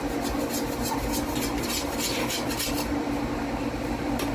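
Distant freight train rolling past: a steady low rumble with a run of short, high clicks.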